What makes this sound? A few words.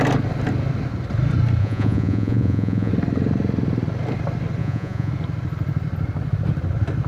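motorcycle engine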